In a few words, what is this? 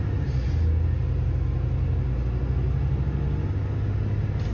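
bus engine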